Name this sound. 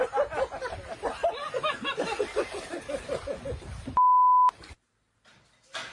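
laughter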